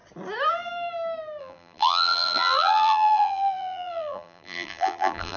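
Chihuahua howling: three long howls, each rising and then sliding down in pitch. Near the end the howling stops and a low hum comes in.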